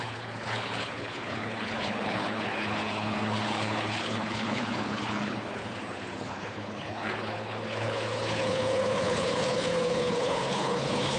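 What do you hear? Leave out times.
A pack of racing trucks' turbocharged diesel engines running hard as they pass in close formation.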